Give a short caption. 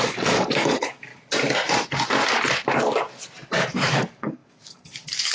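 Upper Deck hockey card box and its card packs being torn open by hand.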